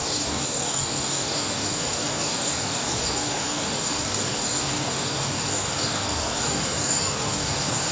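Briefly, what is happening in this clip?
Crickets singing in an evening garden: one holds a continuous high-pitched trill while another, a little lower, chirps in a steady regular rhythm.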